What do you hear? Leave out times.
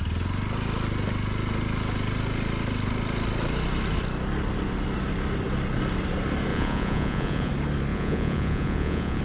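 Bajaj Pulsar NS200's single-cylinder four-stroke engine running under way at low speed on a rough dirt track.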